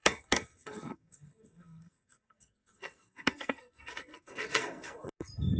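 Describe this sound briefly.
Metal ladle scraping and scooping through cooked biryani rice in a large metal pot.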